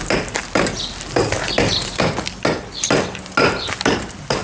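Hammer blows knocking old plaster and render off a brick wall, a steady run of sharp, ringing knocks about two a second.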